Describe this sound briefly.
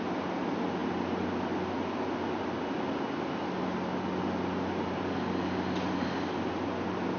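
Tokyo Metro 03 series subway train standing at the platform with its doors shut, its onboard equipment and air conditioning humming steadily.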